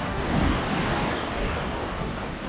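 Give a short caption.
Sea surf washing onto the beach, swelling and easing, with wind rumbling on the microphone.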